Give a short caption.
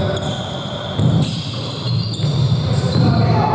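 Basketball game in a large gym: the ball bouncing on the wooden court, with players' voices calling out, echoing in the hall.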